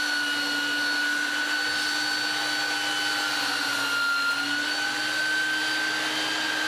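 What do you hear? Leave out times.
Belt sander, clamped upside down and fitted with a coarse 40-grit belt, running steadily with a high whine as a wooden rod is ground into a tapered trunk.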